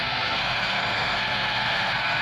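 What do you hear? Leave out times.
Simulated diesel engine sound from the sound decoders of HO scale GE Evolution-series (GEVO) model locomotives running steadily and growing gradually louder as the locomotives come close, with a steady low hum underneath.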